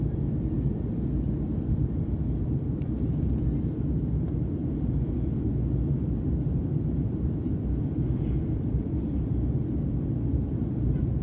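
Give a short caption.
Steady low cabin rumble of a Fokker 100 airliner in flight.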